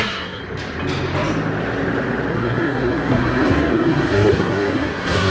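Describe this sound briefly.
Forklift engine running and revving as the forklift drives.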